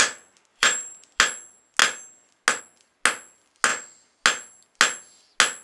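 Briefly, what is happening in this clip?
Hand hammer striking red-hot steel on a small block anvil, with a bright metallic ring on each blow.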